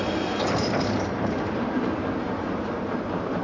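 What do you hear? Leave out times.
Car ferry's engines and deck machinery running steadily on the open car deck during departure.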